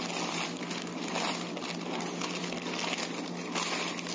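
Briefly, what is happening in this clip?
Plastic courier mailer and its plastic wrapping crinkling and rustling continuously as they are handled and pulled at to be opened.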